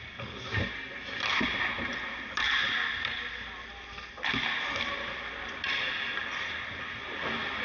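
Sharp knocks of hockey sticks and pucks on ice, six or so with an echo, the loudest about two seconds in, over the steady scrape of skate blades on the ice.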